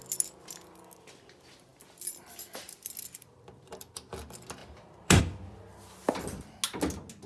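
Keys jangling amid handling noise while someone climbs into a car, with one heavy thud about five seconds in and two lighter knocks after it.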